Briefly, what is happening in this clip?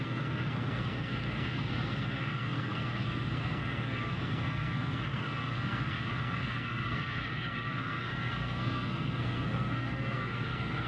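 Steady drone of distant engine-driven site machinery, a low hum with a faint higher whine above it and no distinct knocks or bangs.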